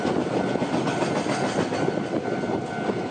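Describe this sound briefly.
Freight train of tank wagons rolling past close by, the wheels rumbling and clattering.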